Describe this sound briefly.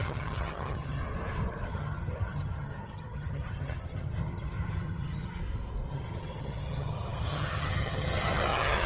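Model gas-turbine engine of a thrust-vectored RC jet running in flight, a whine whose pitch rises and falls as the jet moves about.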